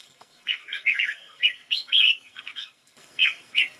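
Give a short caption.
Caged red-whiskered bulbul calling over and over in short, bright chirping phrases.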